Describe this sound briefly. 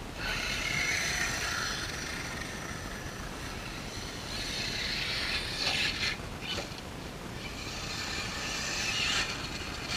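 HPI Savage Flux HP electric RC monster truck running across sand and gravel at a distance, faint.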